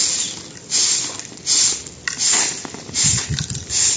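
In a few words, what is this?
scraping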